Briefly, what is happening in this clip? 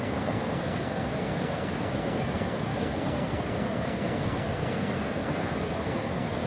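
Flooded river rushing over a small weir spillway: a steady, unbroken rush of churning water, heaviest in the low range.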